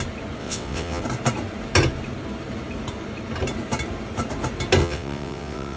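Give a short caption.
Popcorn kernels popping in hot oil in a lidded stainless-steel pot over a steady sizzle.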